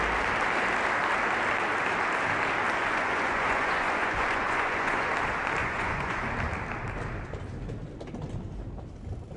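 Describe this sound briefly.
Concert audience applauding.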